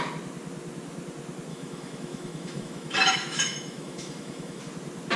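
A couple of short ringing clinks, like glass or crockery being handled, about three seconds in, with a brief knock at the start and a louder knock near the end.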